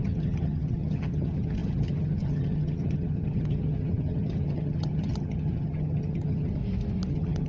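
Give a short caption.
Cabin noise of an Airbus A320-family airliner rolling along the runway after landing: a steady low rumble of engines and wheels that eases slightly as the plane slows, with occasional faint ticks and rattles.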